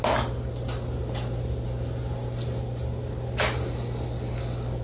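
A plastic shaker is set down on a granite countertop with one sharp knock, and a lighter click follows about three and a half seconds later. A steady low hum runs underneath.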